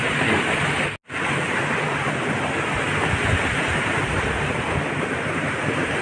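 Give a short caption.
Water rushing steadily over a small concrete weir spillway.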